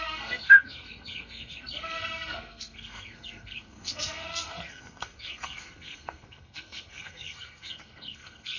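A goat bleating three times, each call short and wavering, about two seconds apart. A sharp click near the end of the first bleat is the loudest sound, and light scattered clicks and taps follow in the second half.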